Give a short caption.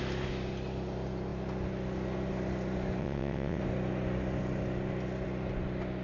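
Tractor engine working under load as it tows a paraglider aloft.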